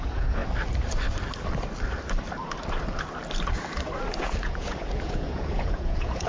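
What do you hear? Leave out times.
Irregular clicks and rattles of a spinning reel being handled and cranked while playing a hooked carp, over a steady low rumble of wind on the microphone.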